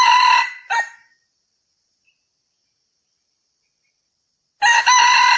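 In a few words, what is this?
junglefowl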